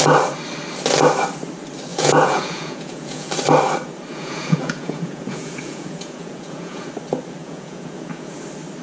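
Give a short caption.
Kitchen knife chopping a peeled onion on a wooden chopping board.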